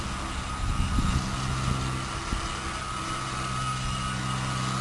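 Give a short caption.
Small electric motor of a 9.6-volt Tornado RC toy boat whining as the boat runs on the water.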